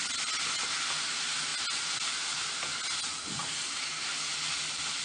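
Canned tuna frying with garlic and onion in a pot, a steady sizzling hiss, stirred with a wooden spatula that scrapes lightly against the pan.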